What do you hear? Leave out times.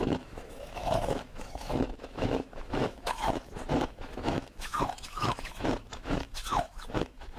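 Hard ice being bitten and chewed: a rapid, continuous run of sharp, crackling crunches, close to the microphone.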